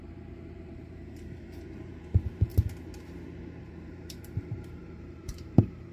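Steady low hum with scattered short clicks and knocks: a quick cluster about two and a half seconds in, a few lighter ones later, and one louder knock near the end.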